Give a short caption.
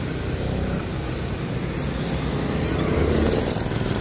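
Street traffic: motorcycles, scooters and cars running and passing steadily, with a few short high tones.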